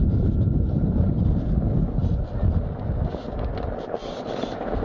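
Wheels of a dog-team training rig rolling and crunching over gravel while a sled-dog team pulls it, with wind buffeting the microphone. The low rumble lightens about three seconds in, leaving more of the crackly gravel crunch.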